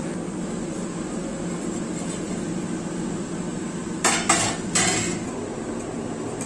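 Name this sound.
spoon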